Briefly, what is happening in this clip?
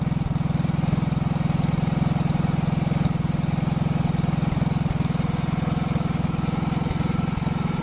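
Old Allis-Chalmers tractor engine powering a homemade hydraulic log splitter, running steadily.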